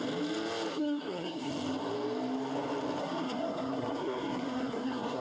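Car engine sound that revs up and back down about half a second in, then runs steadily, used as the noise of a cardboard prop car being driven on stage.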